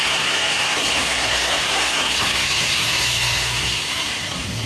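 A power tool running steadily off-screen, a high whine over a low hum, fading away over the last second.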